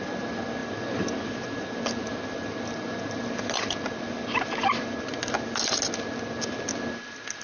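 Small hand tools being handled on a workbench: scattered light clicks, with sharper clatters about three and a half and five and a half seconds in, as soldering tools are put down and multimeter test leads are picked up. A faint steady high tone runs underneath.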